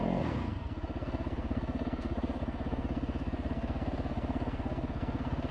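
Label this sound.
dirt bike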